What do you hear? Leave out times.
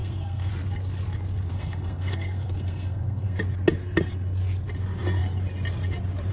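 A dry mud-and-sand ball crumbling in the hands.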